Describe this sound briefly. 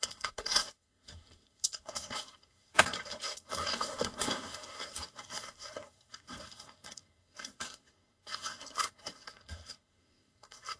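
Small microwave microswitches and scrap parts being handled: scattered sharp clicks and clinks.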